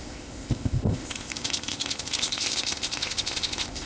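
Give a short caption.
Compressed-air blow gun blasting into the oily, opened head of an overlock sewing machine.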